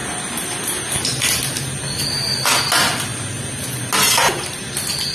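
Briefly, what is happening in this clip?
Stainless steel plates and pot clinking and knocking under a steel serving spoon as khichuri is dished out: irregular metallic clicks, some leaving a brief high ring.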